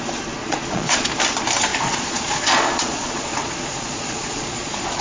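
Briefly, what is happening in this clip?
Scattered rustling and light clicks of hands working inside a dry-cleaning machine's drum as activated clay filter powder is emptied onto a towel.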